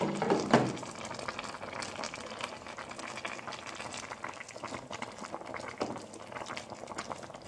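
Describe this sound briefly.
Chicken, chopped onions and oil bubbling and crackling steadily as they simmer in a pot for Moroccan bastilla filling.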